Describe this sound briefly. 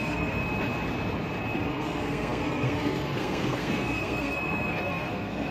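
Automatic kitchen towel packing machine running.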